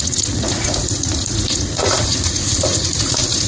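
Chopped garlic frying in melted butter in a pan: a steady sizzle with scattered sharp crackles and a few louder pops.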